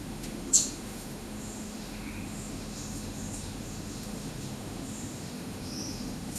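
Steady faint forest background with scattered short, high-pitched chirps and trills, and one sharp, loud high chirp about half a second in.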